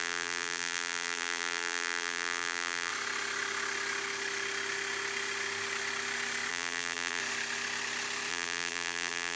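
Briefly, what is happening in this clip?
Corded jigsaw running steadily, its reciprocating blade cutting along a curved line through a wooden board, with a steady motor whine that dips slightly in pitch now and then as the blade loads up.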